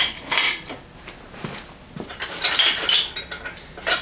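Steel lifting chain and a wrench clanking and clinking against a Ford flathead six engine and transmission: a string of sharp separate metal knocks, with a longer chain jangle a little past halfway.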